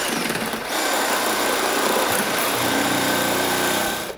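Reciprocating saw running steadily as its blade cuts through the nails under a wooden stair nosing, stopping near the end.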